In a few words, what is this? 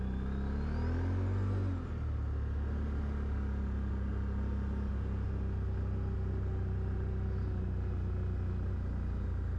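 ATV engine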